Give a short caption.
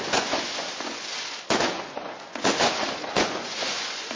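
Fireworks display.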